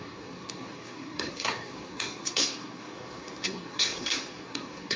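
Metal cutlery clinking against a dinner plate: about nine short, sharp clinks at irregular intervals, over a faint steady hum.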